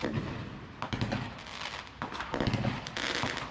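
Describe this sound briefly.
A home-made finale rack of consumer fireworks cakes and tubes firing.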